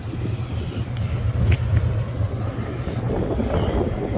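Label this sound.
car engine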